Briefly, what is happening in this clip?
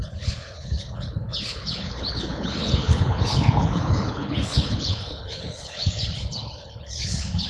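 Small birds chirping, many short calls repeated throughout, with a low rumble underneath.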